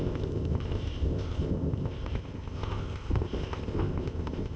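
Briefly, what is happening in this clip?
Mountain bike riding a rough downhill trail: the tyres and frame rattle and clatter over stones in quick irregular knocks, with a steady rumble of wind on the microphone.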